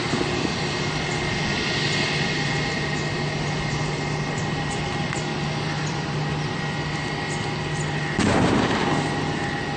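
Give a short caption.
Airbus A320's IAE V2500 turbofans running at low power on the runway, a steady hum with a high whine.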